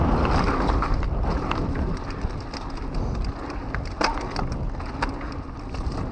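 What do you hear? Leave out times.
2015 Pivot Mach 6 full-suspension mountain bike descending a dirt trail at speed: tyres rumbling over loose, rough ground, with a constant clatter of sharp clicks and knocks from the chain and frame.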